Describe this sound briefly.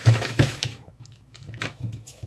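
A sheet of origami paper rustling and crinkling as it is folded by hand and the crease pressed flat, in a string of short, irregular scrapes.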